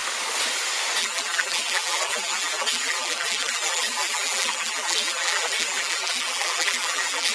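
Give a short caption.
Air-operated double diaphragm pump running on compressed air: a loud, steady hiss of exhaust air through its muffler, pulsing in a regular rhythm with the pump's strokes, with water gushing from the discharge hose into the tank.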